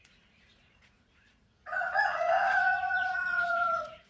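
A rooster crowing once: a single long call that starts about two seconds in and lasts about two seconds, its held note sagging slightly at the end.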